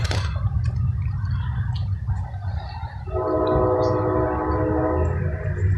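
Locomotive air horn sounding one chord blast of about two seconds, a little past the middle, over a steady low rumble.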